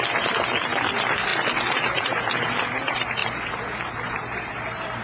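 Audience applauding, the clapping thinning out and fading about three seconds in, leaving a low steady hum.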